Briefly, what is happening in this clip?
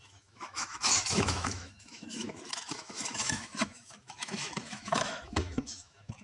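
Cardboard box being opened and handled: scraping and rustling of cardboard flaps, with irregular knocks as a hard plastic carry case is lifted out and set down on the tabletop.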